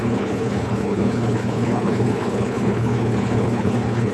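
A steady electrical hum with a few low tones held level over a constant hiss, like a small motor running.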